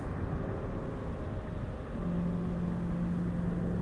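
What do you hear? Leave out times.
Dark cinematic soundtrack: a dense low rumble opening on a heavy hit.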